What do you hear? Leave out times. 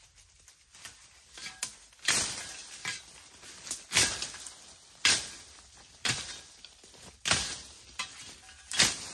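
Bamboo stems being chopped or snapped in undergrowth.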